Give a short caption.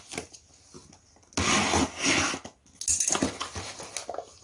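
A cardboard parcel being torn open and unpacked by hand.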